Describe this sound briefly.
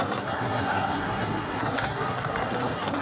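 A 15-inch gauge railway carriage running along the track: a steady rumble and rattle from the wheels and running gear, with frequent small clicks and knocks.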